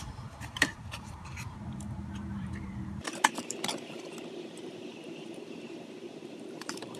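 A metal fork clinking and scraping as it cuts into a chocolate tart in a paperboard pastry box, with the cardboard handled; a few sharp clicks about half a second in and again around three to three and a half seconds in.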